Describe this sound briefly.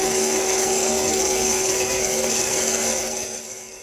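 Handheld engraving drill with a fine burr grinding into an optical crystal glass bottle.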